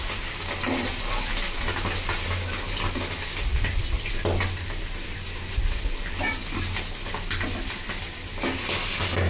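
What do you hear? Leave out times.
Small catfish (tangra) frying in hot oil in a metal kadai, a steady sizzle.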